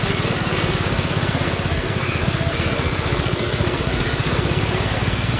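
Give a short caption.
Riding lawn mower engine running hard as the mud mower drives along an off-road trail.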